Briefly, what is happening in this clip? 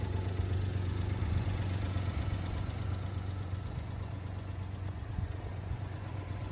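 Small three-cylinder engine of a 1995 Honda Acty kei truck idling steadily with a low hum.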